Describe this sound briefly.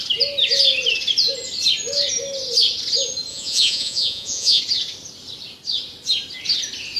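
Many small birds chirping and singing at once, a dense, unbroken chorus of quick high notes.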